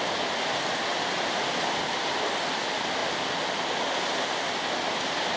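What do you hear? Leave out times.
Gale-force tropical-cyclone wind and driving rain: a steady, loud rushing that keeps on without a break.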